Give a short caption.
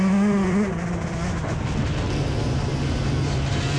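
Yamaha YZ125 two-stroke single-cylinder dirt bike engine under way, its pitch repeatedly climbing as it revs and falling back off throttle.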